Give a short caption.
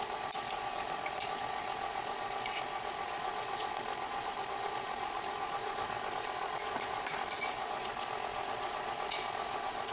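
KitchenAid stand mixer switched on, its motor running steadily with the flat beater turning in the stainless steel bowl, with sharp clicks now and then.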